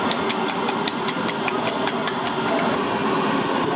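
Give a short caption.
Steady mechanical hum with a continuous rush of noise.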